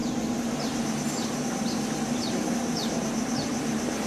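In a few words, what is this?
birds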